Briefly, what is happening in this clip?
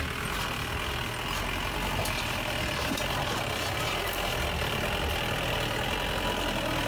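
Off-road vehicle's engine straining up a steep, rough mountain track.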